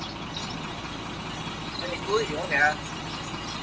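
Crane truck's engine idling with a steady low hum.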